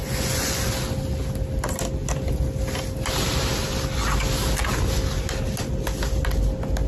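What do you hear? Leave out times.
Light, irregular plastic clicks and taps with soft rustling, as a plastic alignment frame for a glass screen protector is fitted onto a phone and handled.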